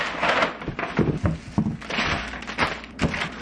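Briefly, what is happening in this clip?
Groceries being unpacked from reusable shopping bags onto a wooden table: plastic packaging crinkling and rustling, with repeated thunks as items are set down.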